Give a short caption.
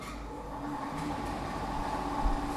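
Two-speed elevator hoist machine with a cage induction motor.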